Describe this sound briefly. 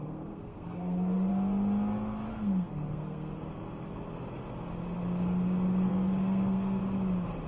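2013 Ford Focus 2.0-litre four-cylinder engine under hard acceleration, heard from inside the cabin, its note climbing steadily.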